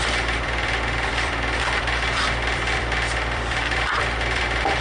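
Pages of a book being leafed through, a few faint short rustles and taps, the sharpest about four seconds in, over a steady low room hum.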